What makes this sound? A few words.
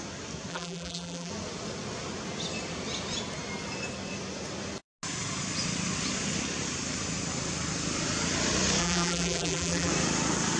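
ambient noise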